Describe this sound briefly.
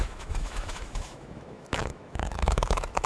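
Paper towel being unrolled from its roll with crinkling and rustling.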